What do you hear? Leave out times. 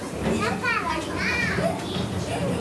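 Children's voices calling out and chattering, high and rising and falling in pitch, over the murmur of other people talking.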